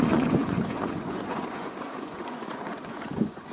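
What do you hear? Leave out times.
Steady rushing noise of movement and wind on a chest-mounted action camera's microphone.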